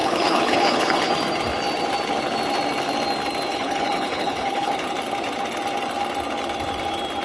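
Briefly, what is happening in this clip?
Vintage Electrolux vacuum cleaner driving its air-powered floor polisher attachment, the brushes spinning with a steady mechanical hum.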